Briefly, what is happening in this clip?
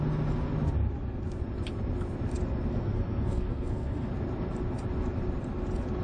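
Volvo B11RT coach's 11-litre six-cylinder diesel engine working hard at road speed, with a high whine running over it, heard from inside the passenger saloon.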